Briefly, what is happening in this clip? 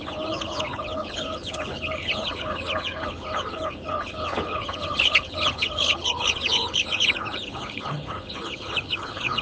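A flock of five-week-old chicks peeping and cheeping continuously, many high calls overlapping.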